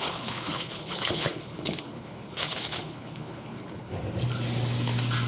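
A small plastic parts bag rustling and crinkling as steel bolts and washers are tipped out of it, with light metallic clicks as they land on the cloth-covered table. About two-thirds of the way through comes a steady low hum lasting a second and a half.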